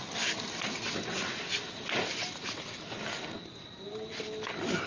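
Baby walker with small plastic wheels rolling over a concrete floor: scattered clicks and light rattles from the wheels and frame, the sharpest a little after two seconds in. A short, faint pitched sound follows about four seconds in.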